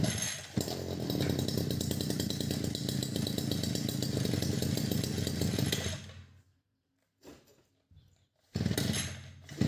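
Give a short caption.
Sun-Max 52cc two-stroke brush cutter engine pull-started.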